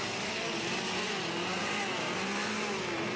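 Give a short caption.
Several gasoline chainsaws running and revving at once, their pitches rising and falling and overlapping in a steady, loud din.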